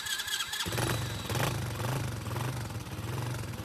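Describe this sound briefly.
125 cc four-stroke ATV engine cold-started with the choke pulled.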